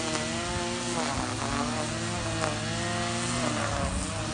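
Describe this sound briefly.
Several petrol brush cutters (string trimmers) running at once, their engine notes overlapping and wavering as they are throttled up and down.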